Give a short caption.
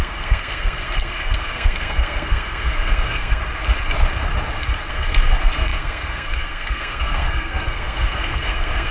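Mountain bike being ridden over rough trail: a constant low wind-and-vibration rumble on the camera microphone with rattling from the bike and a few sharp clicks.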